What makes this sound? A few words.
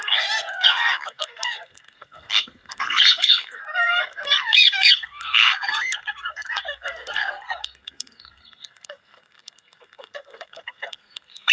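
parakeet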